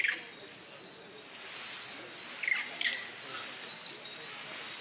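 Insects droning steadily in a high, even whine, with three short high squeaks or chirps, one at the start and two close together in the middle, over a low murmur of crowd voices.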